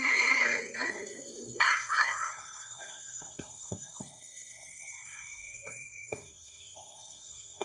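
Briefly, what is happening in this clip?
Wild junglefowl rooster crowing in the forest canopy.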